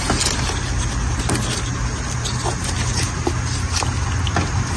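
A few faint, scattered clicks and light knocks as a plastic ignition coil pack is slid down by hand into its spark-plug well, over a steady low hum.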